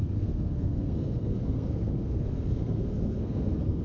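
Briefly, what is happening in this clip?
BMW R1200GS flat-twin motorcycle under way.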